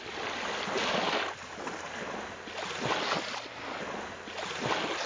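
Small waves breaking and washing up onto a sandy beach, surging and receding every second or two.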